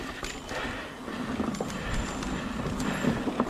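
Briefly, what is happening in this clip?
Mountain bike riding over a rough, leaf-covered dirt trail, with a steady stream of irregular knocks and rattles from the bike as the wheels hit bumps and roots, over the rumble of the tyres on the ground.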